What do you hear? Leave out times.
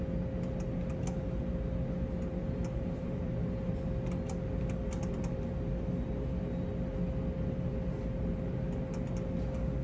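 Steady electrical machine hum with a constant tone, broken by several short runs of rapid light clicks.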